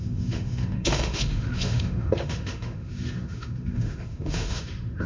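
Soft rustling and a few light knocks of hands handling ciabatta dough as it is lifted from a floured worktop and set on a paper-lined baking tray.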